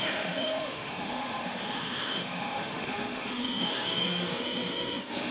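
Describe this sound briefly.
Meat band saw running steadily.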